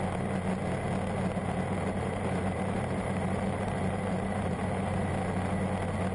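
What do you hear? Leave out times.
Airbike ultralight's engine and propeller in level flight, a steady low drone that holds the same pitch and level throughout.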